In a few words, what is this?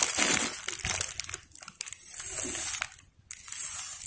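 rubbing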